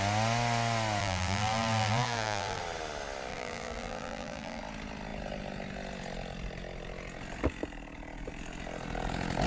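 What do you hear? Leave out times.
Stihl two-stroke chainsaw running at full throttle.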